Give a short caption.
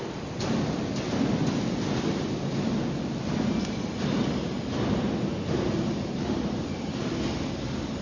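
Steady noisy din of a truck-body factory hall.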